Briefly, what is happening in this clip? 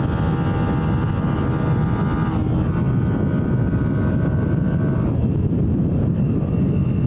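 Honda TMX 125 Alpha's single-cylinder four-stroke engine running at road speed, heard from the rider's seat under a heavy, steady low rumble.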